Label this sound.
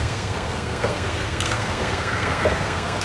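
tongs on pot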